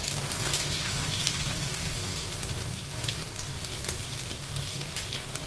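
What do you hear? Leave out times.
Beaten egg frying in oil on a flat tawa griddle, sizzling steadily with fine crackles.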